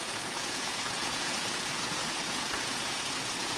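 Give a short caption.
Steady rush of water from a backyard pool's water feature, pouring without a break.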